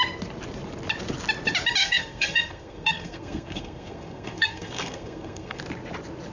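Eight-week-old Cavapoo puppies whimpering in short, high-pitched squeaks, in a few quick clusters, the first right at the start and another about one and a half seconds in, then single ones that thin out.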